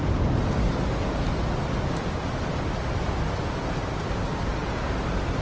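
Steady rain in a thunderstorm, an even hiss.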